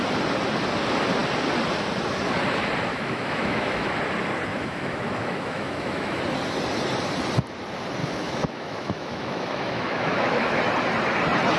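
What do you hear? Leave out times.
Torrential rain pouring down onto a fish pond and its embankment: a loud, steady rush that swells and eases.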